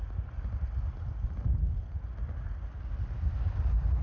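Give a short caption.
Strong headwind buffeting the microphone on a moving bicycle: a loud, uneven low rumble with a windy hiss above it.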